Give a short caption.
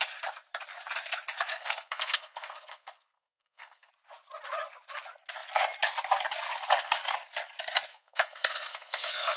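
Hand-digging tools clinking and scraping on soil and stone: a dense run of sharp metallic clicks and clatter. It breaks off and restarts abruptly several times.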